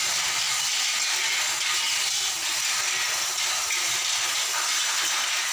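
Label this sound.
hiss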